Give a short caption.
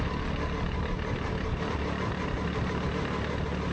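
Go-kart engine running from the driver's seat while lapping, its note rising and falling repeatedly as the kart accelerates out of corners and lifts for the next ones.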